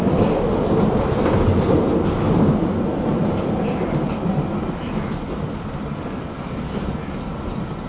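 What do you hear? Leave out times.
A tram running along its track: a steady rumble of wheels on rail, with a few light clicks.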